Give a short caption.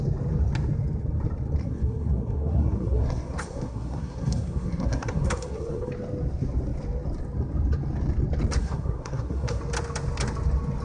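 Vehicle driving on a snow-covered road, heard from inside the cabin: a steady low engine and road rumble with a faint whine that comes and goes. Scattered short clicks and knocks.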